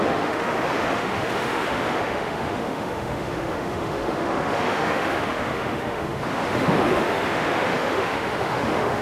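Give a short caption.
Ocean surf: waves washing in.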